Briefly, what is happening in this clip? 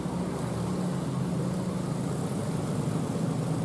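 Diesel engine of a heavily loaded Nissan truck running steadily as it climbs a steep grade, along with the engines of other traffic. The engine note shifts pitch a few times.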